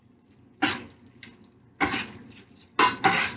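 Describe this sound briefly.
Metal utensils clinking and scraping against a stainless steel pot while fettuccine is tossed in a creamy Alfredo sauce. The clinks are irregular.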